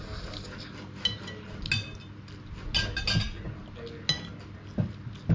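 Metal spoons and forks clinking against ceramic plates and bowls: several short, ringing clinks, a second or so apart. Near the end come a couple of dull knocks.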